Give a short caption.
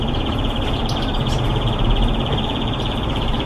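Birds chirping.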